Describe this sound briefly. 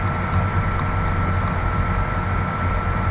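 Light, irregular clicks and taps in small clusters from the pen input while the circuit is being drawn on screen, over a steady electrical hum with a faint high whine.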